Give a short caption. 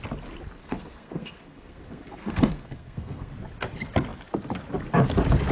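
Water splashing with many sharp knocks and bumps against an inflatable kayak and its gear.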